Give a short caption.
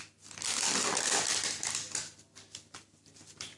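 Sterile cotton-ball packet being handled and opened.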